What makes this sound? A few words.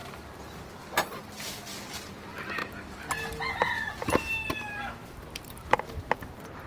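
chicken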